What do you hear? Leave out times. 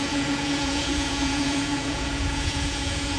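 Electric trains running in a rail yard: a steady droning hum with one strong low tone over a low rumble.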